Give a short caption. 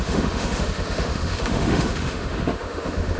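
Yamaha Ténéré adventure motorcycle's engine running steadily as it is ridden down a rough off-road track.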